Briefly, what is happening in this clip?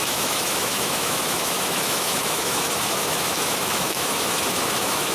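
A steady, even crackling hiss with no change in level.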